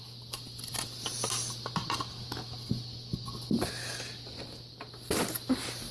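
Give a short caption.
Plastic vacuum-cleaner parts being handled by hand: irregular clicks, knocks and rattles of plastic bins and housings being picked up and set down.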